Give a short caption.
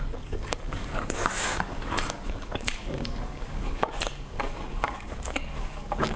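Close-miked biting and chewing of a crispy fried bun coated in meat floss and seaweed, with a soft cheese filling: the crust crunches and crackles between wet mouth sounds, in a steady run of irregular bites and chews.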